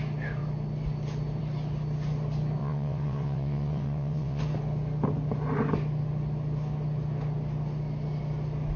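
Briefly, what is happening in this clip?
Scattered knocks, clicks and light clatter of utensils and dishes being handled on a kitchen counter, over a steady low hum.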